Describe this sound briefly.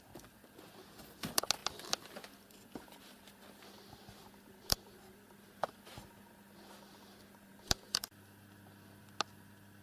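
Irregular sharp clicks and taps.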